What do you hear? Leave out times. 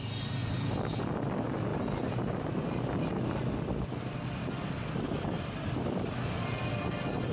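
Slow street traffic: motorcycle and car engines running with a steady hum, mixed with voices in the background.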